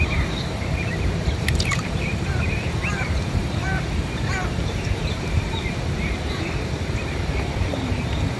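Scattered short chirping calls of birds in the surrounding wetland over a steady low rumble, with a couple of faint clicks about one and a half seconds in.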